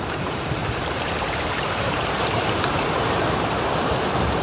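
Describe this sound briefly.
Ocean surf: a shallow sheet of foamy water rushing over the sand.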